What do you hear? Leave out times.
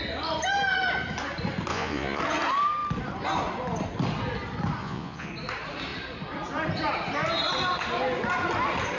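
Basketball game sounds in a gym: a ball bouncing on the hardwood floor, sneakers squeaking, and players and spectators calling out.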